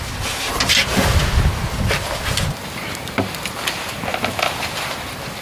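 Rustling and scattered light clicks and knocks of gear being handled by hand, with a low rumble through the first half.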